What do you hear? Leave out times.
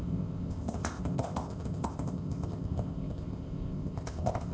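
Typing on a keyboard: irregular runs of keystroke clicks broken by short pauses, over a steady low background rumble.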